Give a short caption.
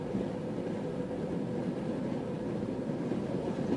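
Steady road noise of a car cruising at constant speed, heard from inside the cabin: tyre and engine drone with a faint steady hum.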